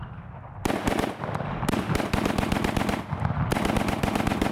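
A Palmetto State Armory AK pistol in 7.62x39 being bump-fired: after a short pause near the start, long strings of rapid shots at about ten a second, with a brief break a little past three seconds in.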